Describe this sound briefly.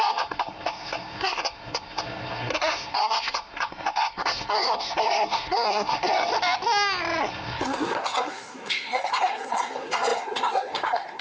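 Babies laughing hysterically in repeated fits.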